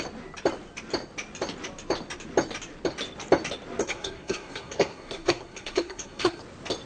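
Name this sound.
ticking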